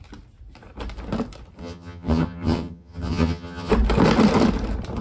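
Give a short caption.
Dry, crunchy bagel croutons rattling and shifting inside a clear plastic container as it is handled.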